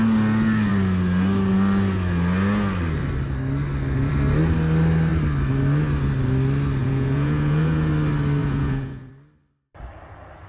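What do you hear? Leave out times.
Snowmobile engine running under throttle through deep powder, its pitch rising and falling again and again as the throttle is worked.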